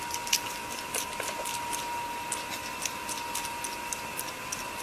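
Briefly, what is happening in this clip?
Irregular small clicks and smacks of a pet hedgehog chewing food given from tweezers, over a steady hiss and a thin high whine.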